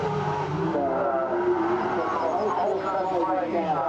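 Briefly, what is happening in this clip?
Autocross race car engines revving hard, the pitch repeatedly rising and falling as the drivers accelerate and lift off around the track.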